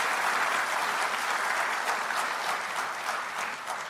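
Large audience applauding, a dense even clapping that dies away near the end.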